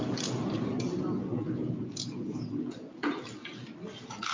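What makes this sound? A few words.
room murmur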